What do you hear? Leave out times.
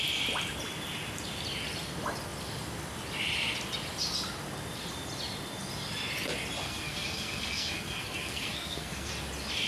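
Koi feeding on floating pellets at the pond surface, with scattered sharp slurps, smacks and small splashes.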